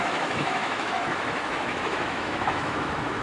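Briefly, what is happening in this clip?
Japanese level crossing warning bell ringing in a steady repeating ding.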